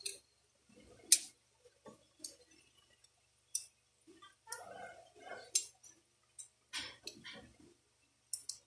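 Metal and plastic parts of a Daisy Power Line 1200 CO2 pistol clicking and scraping as it is reassembled by hand, the spring fitted over the barrel. Irregular sharp clicks, the loudest about a second in, with rubbing between them.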